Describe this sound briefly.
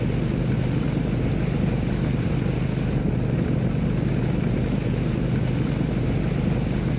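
Small motorbike engine running steadily under load, driving a motorbike mounted on plastic floats through the water, with water rushing around the floats.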